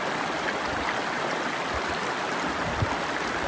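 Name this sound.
stream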